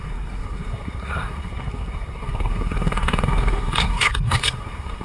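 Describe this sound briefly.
Big single-cylinder four-stroke enduro motorcycle running at low revs as it picks its way over a rocky trail.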